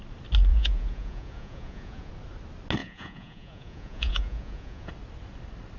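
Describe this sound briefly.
Shotgun shots.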